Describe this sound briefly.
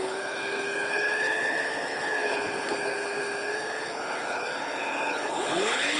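Small DC motor spinning a plastic fan impeller, powered from a bench power supply.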